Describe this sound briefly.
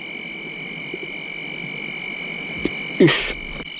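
Night chorus of crickets and other insects: a steady high-pitched trilling.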